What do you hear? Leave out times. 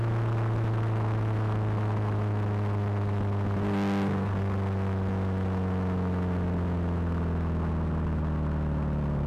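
Subaru Impreza STI's turbocharged boxer four through an A.R.T. titanium cat-back exhaust, pulling hard.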